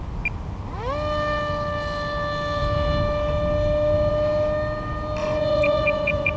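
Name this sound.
RC plane motor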